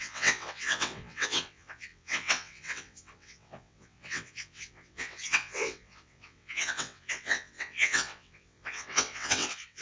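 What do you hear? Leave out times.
A cat chewing crunchy food close to the microphone.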